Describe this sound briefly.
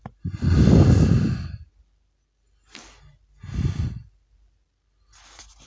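A person breathing close to the microphone.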